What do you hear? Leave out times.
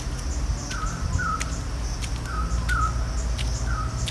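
Outdoor hillside ambience.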